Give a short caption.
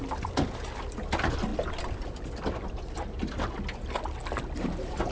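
Irregular splashes and knocks of water at a small boat's side as a hooked kingfish is brought to the surface and into a landing net, over a steady deep rumble.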